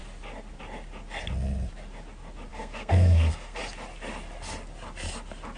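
Golden retriever giving two short, low growls while mouthing a tennis ball that another dog also holds, the second growl louder; a play-grumble over the ball. Faint clicks from the ball in the dogs' mouths between them.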